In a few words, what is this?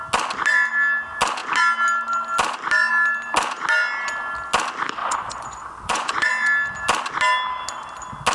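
gunshots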